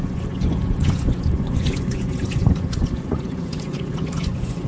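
Wind buffeting the microphone, with water slapping and splashing against the hull of a small boat under way on choppy sea.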